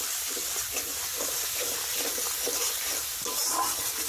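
Cumin and chilli paste sizzling in hot oil in a metal karahi while a flat metal spatula stirs and scrapes it in short repeated strokes, with one sharp clack about three and a half seconds in.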